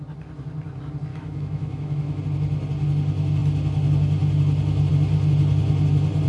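A loud, low, steady drone with a fixed pitch, growing louder over the first three seconds and then holding. It is the mystery noise that gave the group a scare at the end of the house exploration, which a friend later said he had made himself.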